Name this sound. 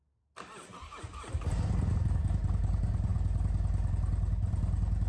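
motorcycle engine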